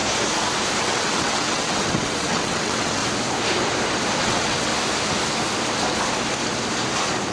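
Steady, even rushing noise of wind and open sea, with no distinct engine sound standing out.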